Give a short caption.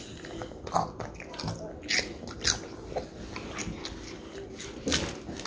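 Wafer ice cream cones being bitten and chewed: a string of short, irregular crisp crunches.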